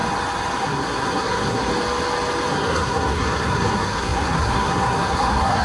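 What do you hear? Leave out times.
Mumbai suburban electric local train: a steady whine of several tones over a rumble, with spells of rattling and clattering.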